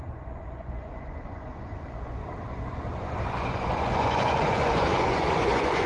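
A Northern diesel multiple unit passenger train approaching and passing close by at speed, its rushing noise growing steadily louder and loudest about five seconds in as the carriages go past.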